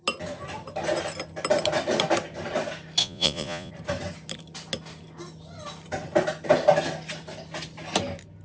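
Metal serving spoon scraping and clinking against a glass baking dish as sliced baked potatoes are lifted out, a busy run of sharp clicks and scrapes that stops shortly before the end.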